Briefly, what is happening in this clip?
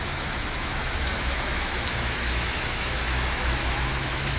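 Heavy rain falling steadily, an even hiss dotted with drop splashes.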